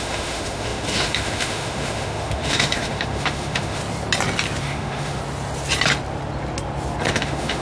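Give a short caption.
A long-handled garden tool worked through loose, freshly dug soil: irregular scrapes and sharp knocks as its head strikes stones and clods.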